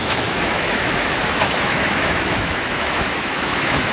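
Steady rushing of a river in flood, its swollen brown water running fast and high past the bank.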